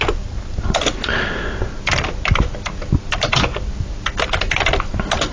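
Computer keyboard being typed on: irregular keystroke clicks in short runs of several keys at a time.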